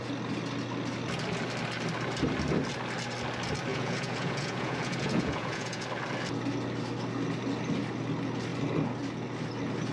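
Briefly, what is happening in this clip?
Tomato washing machine running: a steady motor hum under a constant rush of spraying water, with tomatoes knocking against the machine and into plastic crates now and then.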